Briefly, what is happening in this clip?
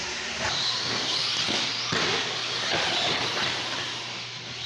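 Electric R/C short course trucks and buggies running on an indoor dirt track: a steady hiss of motors and tyres, with rising whines as cars speed up and several sharp knocks.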